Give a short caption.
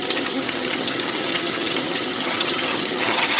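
Bacon, onions, noodles and eggs frying in margarine in a pan.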